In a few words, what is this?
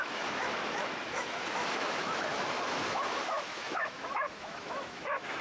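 surf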